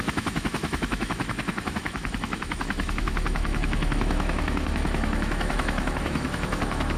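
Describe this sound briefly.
Helicopter rotor chopping at a fast, even beat.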